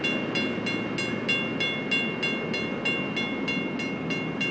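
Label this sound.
crossing bell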